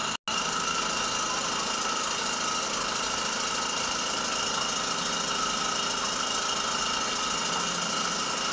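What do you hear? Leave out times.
A small electric motor running steadily: an even machine hum with a high whine.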